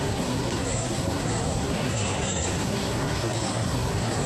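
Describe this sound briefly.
Forest ambience over a steady low background rumble.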